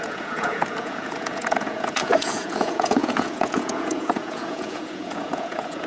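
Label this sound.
screwdriver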